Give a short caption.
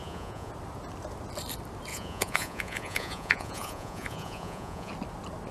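Raw onion being bitten and chewed close to the microphone.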